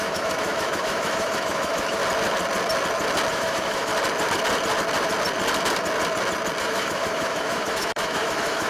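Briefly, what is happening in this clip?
Track motor car (speeder) engine running steadily as the car rolls along the rails.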